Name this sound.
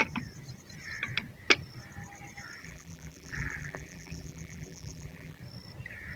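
bird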